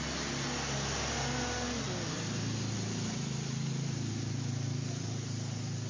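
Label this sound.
vehicle engine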